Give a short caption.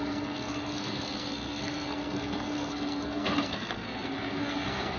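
Caterpillar excavator's diesel engine running steadily while it digs and loads, its pitch sagging and recovering as the hydraulics take load.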